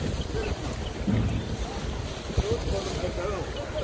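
Wind rumbling on the microphone, with faint distant voices of people out of shot.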